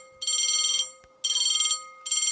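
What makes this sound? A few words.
level-crossing bell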